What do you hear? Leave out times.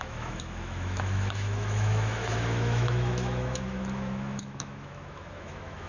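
Metal fork and spoon clinking against a ceramic bowl of noodle soup in scattered sharp clicks.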